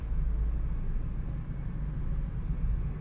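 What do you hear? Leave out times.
Steady low rumble of a vehicle's engine and road noise, heard from inside the moving vehicle.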